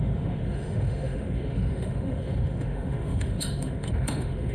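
A few small sharp clicks near the end, as the display's flex-cable connectors are pressed and snapped onto the iPhone XR's logic board, over a steady low room rumble.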